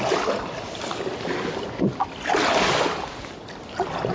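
Packraft paddle strokes, the blades splashing and pulling through the water in a few separate swells of noise.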